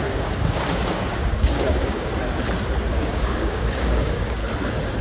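Wind buffeting the microphone with a steady low rumble, over water lapping and splashing in the pool.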